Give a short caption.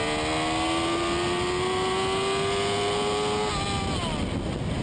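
Onboard sound of a racing superbike's engine, heard close from the bike itself. Its pitch falls as it slows for corners and climbs steadily as it accelerates, with sudden jumps in pitch at gear changes, over a constant rush of wind.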